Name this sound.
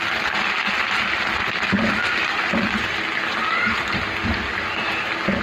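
frying food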